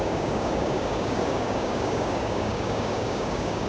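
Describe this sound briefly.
Steady outdoor rushing noise of wind and sea surf along the coast, with a low steady hum underneath.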